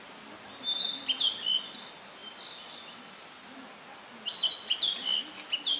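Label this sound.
flycatcher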